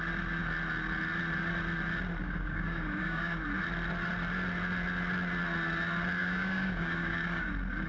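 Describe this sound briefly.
Onboard engine sound of a single-seat dirt-track racing buggy under hard throttle.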